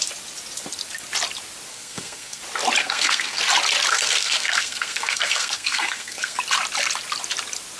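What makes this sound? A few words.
dye bath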